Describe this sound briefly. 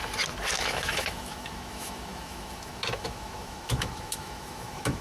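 Socket ratchet wrench clicking in short runs, tightening the steering wheel retaining nut, with scattered knocks of the tool between strokes.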